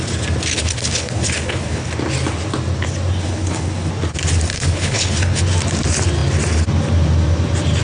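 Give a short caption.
Paper being handled: cards and a kraft paper bag rustling and crinkling under gloved hands, with a few sharp clicks, over a steady low hum.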